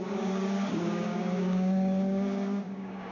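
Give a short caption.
Audi A4 DTM race car's V8 engine at full throttle, its pitch climbing through each gear and dropping at every upshift, with lifts and blips for corners.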